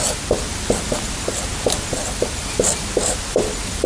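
Whiteboard marker writing on a whiteboard: a dozen or so short, faint, irregular strokes and taps as an expression is written out.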